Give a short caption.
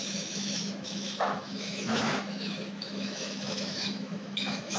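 A few faint, short scrapes of a knife blade, irregular rather than a steady sharpening rhythm.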